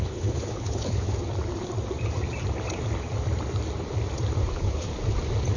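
Low, uneven rumble of wind buffeting the microphone over a light outdoor hiss.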